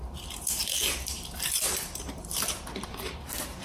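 Crunching of a potato chip topped with pickled pig lip being bitten and chewed, in a run of irregular crunches that are loudest about a second in and again just before two seconds.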